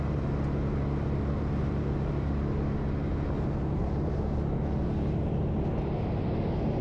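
Vehicle engine running steadily with a low, even hum, heard from inside the cab.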